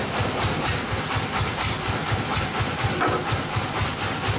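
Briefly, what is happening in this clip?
Sawmill engine running steadily at idle, with a fast, even low pulsing beat.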